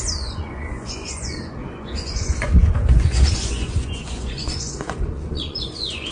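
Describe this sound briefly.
Small birds chirping and singing.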